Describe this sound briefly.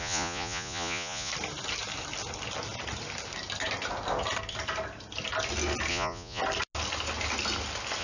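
Chicken pakoras deep-frying in hot oil in a steel pan.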